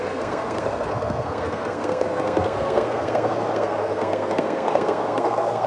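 Ride-on miniature train rolling along its track: a steady rattle of wheels on rail with many small clicks. A low steady hum joins about two and a half seconds in.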